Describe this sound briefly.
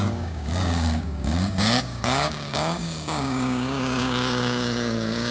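Volkswagen open-class dirt-track race cars with air-cooled flat-four engines revving hard. The engine note climbs in pitch under acceleration.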